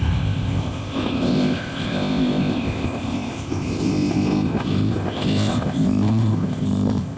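Land Rover Discovery engine revving hard and repeatedly, its pitch climbing and dropping several times as the 4x4 powers up a soft sand dune under heavy load.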